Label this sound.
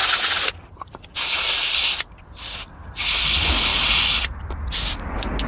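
hose spray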